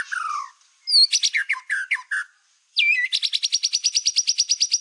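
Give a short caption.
Black-tailed white-rumped shama (murai batu) singing in full voice.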